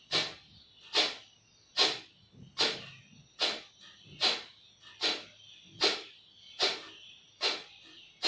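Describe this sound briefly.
Kapalbhati breathing.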